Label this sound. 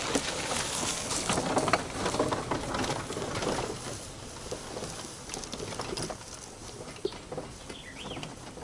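golf cart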